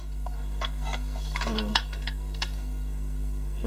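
Light metal clicks and clinks as a hinged stovetop waffle iron is handled and opened, one sharper click at the start and a scatter of smaller ones after, over a steady low electrical hum.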